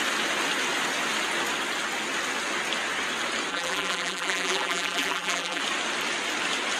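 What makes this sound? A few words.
rain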